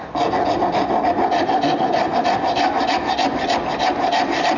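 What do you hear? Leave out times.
Hand wood rasp working the corners of a rough bandsawn wooden handle clamped in a vise: a steady run of quick rasping strokes, rounding off the saw-cut edges.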